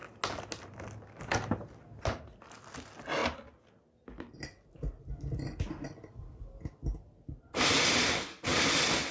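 Hands handling a clear plastic clamshell snack box, giving sharp plastic clicks and crinkles, then softer knocks as a glass clamp-lid jar is handled. Near the end come three loud rustling bursts, each just under a second, in quick succession.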